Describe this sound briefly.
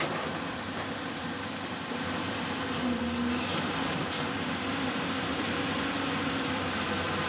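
Doosan DX200A hydraulic excavator's diesel engine running steadily while the boom and bucket are worked.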